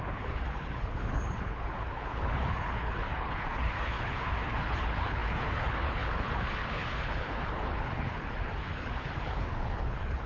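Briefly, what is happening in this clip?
A car driving in city traffic: steady road and engine noise with a rumble of tyres and passing traffic.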